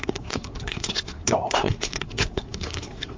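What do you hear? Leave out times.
A screwdriver prying the sheet-steel cover off a small transformer: irregular metal clicks, scrapes and clinks, with a few louder knocks.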